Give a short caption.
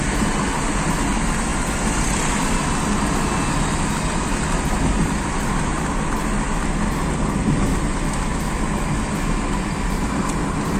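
Steady engine and road noise inside the cabin of a 2008 Hyundai Accent petrol car driving through city traffic, with a car horn tooting.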